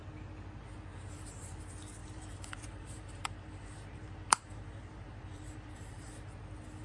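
Plastic stacked makeup compact clicking as it is handled and its swivel tiers closed: a few light clicks a little after two seconds in, then one sharp, louder click about four and a half seconds in, over a steady low hum.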